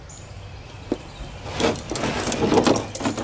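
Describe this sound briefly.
Rope strap and carabiner clips being worked around a cooler in a pickup bed, a run of clinks and rustles.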